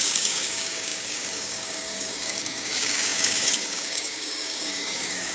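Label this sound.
vacuum cleaner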